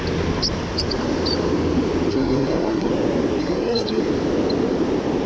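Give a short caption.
Surf washing around the legs and wind on the microphone.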